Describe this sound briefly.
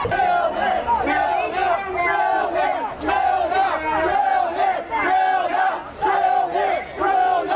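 A crowd of protesters shouting a chant together, loud and continuous, the raised voices repeating in a steady rhythm.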